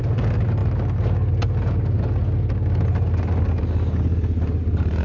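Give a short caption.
Small engine of a ride-on vehicle running steadily under the rider, its pitch shifting up and down several times with throttle, with scattered rattles and clicks from the bouncing machine.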